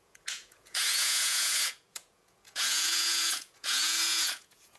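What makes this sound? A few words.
cordless drill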